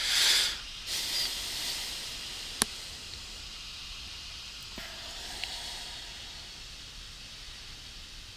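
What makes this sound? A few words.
breathing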